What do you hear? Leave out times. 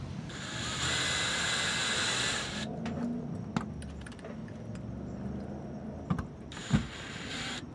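Cordless drill/driver driving screws into a new RV city water inlet flange.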